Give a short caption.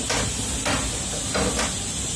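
Lachha paratha frying in a pan with a faint steady sizzle, while a wooden-handled press knocks and taps against the pan as the paratha is pressed down to crisp: irregular short knocks, a couple of dozen in all.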